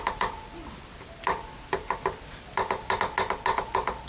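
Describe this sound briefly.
Yamaha XT660Z's steel drive chain rattled by hand against the rear sprocket teeth.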